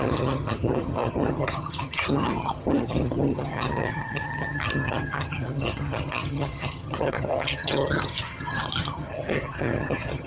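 Close-miked chewing and biting of deep-fried fish balls, with irregular crunches and wet mouth clicks.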